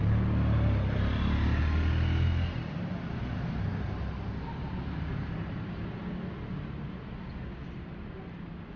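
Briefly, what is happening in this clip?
Road traffic.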